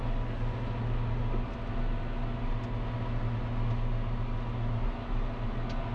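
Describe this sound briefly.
John Deere 6140M tractor's diesel engine running steadily under load while pulling a tine cultivator through soil, heard from inside the cab. There is a low, even drone with a steady high whine over it and a few short knocks and rattles.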